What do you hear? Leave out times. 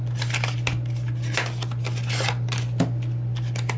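Sped-up handling of photocards and their plastic sleeves and paper packs: a quick run of clicks, snaps and rustles of card and plastic, over a steady low hum.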